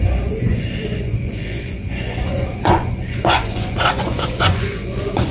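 A spoon stirring a dry flour and chili powder mix in a baking tray, tapping and scraping against the tray. There are two sharper clicks near the middle and lighter irregular taps after them.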